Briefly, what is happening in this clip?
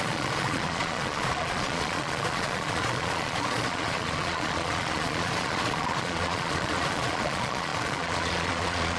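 Steady rushing of running water, like a small stream, continuing unchanged throughout.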